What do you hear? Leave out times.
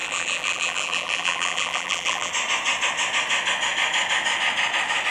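HO-scale GMAM Garratt steam locomotive model's Loksound 5 sound decoder playing steam exhaust chuffs through its small onboard speakers, a quick, even beat.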